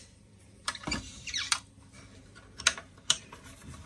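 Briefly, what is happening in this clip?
Plastic and metal parts of a Chiba Peel S vegetable sheet slicer being handled and taken apart: scattered clicks and knocks as pieces are pulled off and set down on the countertop, with stretches of rubbing and sliding between them.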